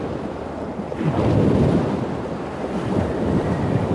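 Ocean surf washing onto a sandy beach, with wind buffeting the microphone; the surf swells louder about a second in, then settles back.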